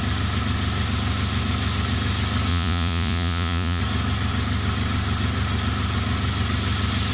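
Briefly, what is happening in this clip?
Airbrush setup running steadily: a compressor's low motor hum under a constant hiss of air.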